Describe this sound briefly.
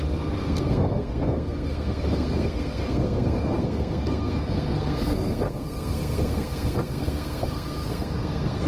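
Electric tram running on its rails.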